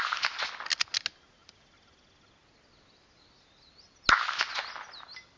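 Two shots from a Marlin Model 80 .22 LR bolt-action rifle, about four seconds apart, each a sharp crack with a short tail, followed within a second by a quick run of several sharp ticks.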